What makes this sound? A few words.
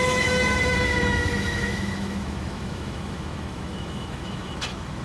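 bulldozer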